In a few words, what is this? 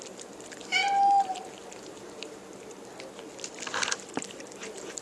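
cat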